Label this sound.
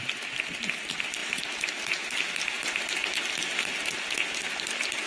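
applause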